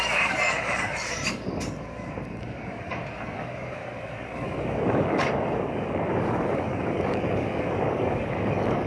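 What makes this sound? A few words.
excavator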